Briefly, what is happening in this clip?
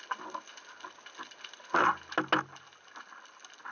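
Underwater sound on a speargun-mounted camera: diver's bubbles gurgling, with scattered sharp knocks and clicks of gear.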